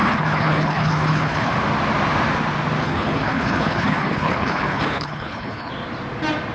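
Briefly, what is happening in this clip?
Road traffic on a city street: cars and vans driving past, with steady engine hum and tyre noise. The sound changes abruptly several times.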